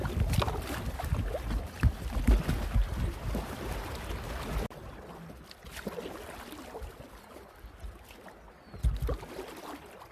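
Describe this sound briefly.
River water rushing and splashing around an inflatable kayak as it runs shallow riffles, with low buffeting on the microphone.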